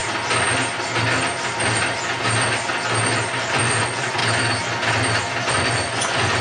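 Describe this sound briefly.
Milling machine running, its disc gear cutter milling teeth into a steel gear blank under flowing coolant: a steady motor drone with a fast, even pulsing of the cutting.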